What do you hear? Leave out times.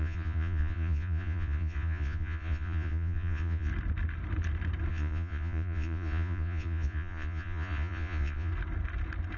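Steady low rumble of wind and road vibration on a moving bicycle, picked up by a GoPro Hero 2 in its housing on the seat post, with faint small rattles throughout.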